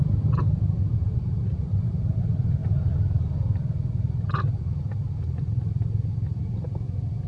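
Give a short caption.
A steady low rumble, swelling briefly a few times, with a few faint clicks.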